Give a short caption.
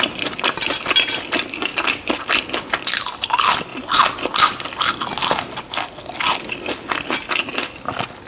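Close-miked biting and chewing of crisp seasoned french fries dipped in sauce, with a steady run of irregular crunches.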